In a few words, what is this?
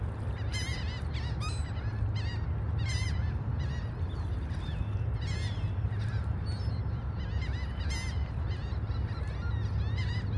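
gull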